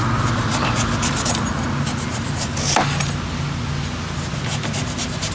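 A knife cutting away the rind of a breadfruit, with faint scraping and small ticks and one sharp knock of the blade about three seconds in.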